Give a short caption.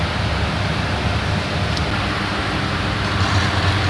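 Steady low hum and hiss of a small room's background noise, with no distinct events.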